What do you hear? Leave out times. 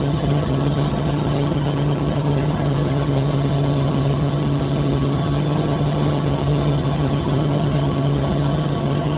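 Cabin noise inside a 2003 New Flyer DE40LF diesel-electric hybrid bus under way: its Cummins ISB diesel and Allison EP40 hybrid drive run steadily over road rumble, with a few constant held tones.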